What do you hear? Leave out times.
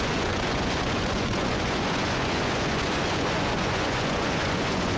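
Loud, unbroken rush of wind buffeting the microphone of a moving motorcycle, mixed with the motorcycle's engine and road noise.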